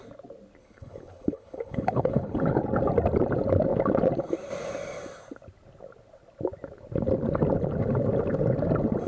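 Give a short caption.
Scuba diver breathing through a regulator underwater.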